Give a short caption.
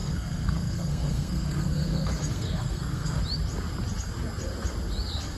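Pondside outdoor ambience: a steady low rumble, with a few faint, short high chirps scattered through it.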